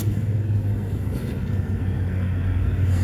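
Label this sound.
mechanical hum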